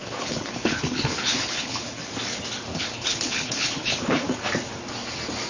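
Pug puppies playing in and around a fabric dog bed: short, scattered dog sounds among rustling and scuffling, with the loudest about four seconds in.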